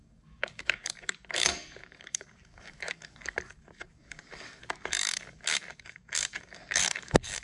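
Hand ratchet with a 7/16-inch socket on a universal joint clicking in short irregular runs, with small metallic clinks and scrapes, as it works the nut holding the idler cable on a Hobie Mirage kayak drive. The clicks start about half a second in.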